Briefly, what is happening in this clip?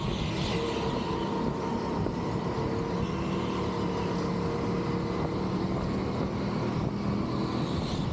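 Electric go-kart driven flat out around a lap, its motor whining and rising and falling in pitch with speed over steady wind and rolling noise.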